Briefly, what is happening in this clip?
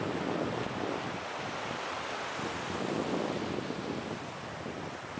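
Small ocean waves washing in over shallow sand, a steady rush that swells and eases, with wind on the microphone.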